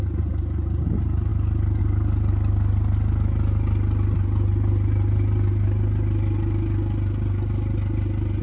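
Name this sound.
outboard motor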